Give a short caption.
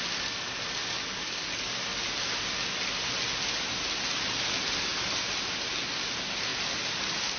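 Steady rushing whir of model trains running on the layout's track, wheels and motors rolling continuously, broken off briefly a few times.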